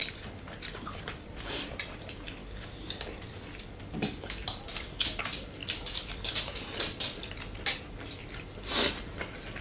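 Close-up eating sounds: irregular crisp crunches and wet chewing of fresh lettuce and cucumber salad, with occasional clicks of fingers and food against ceramic bowls and plates.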